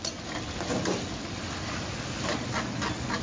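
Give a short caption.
Chicken pieces sizzling in hot oil in a steel karahi, with a metal spatula clinking and scraping against the pan again and again as they are stirred.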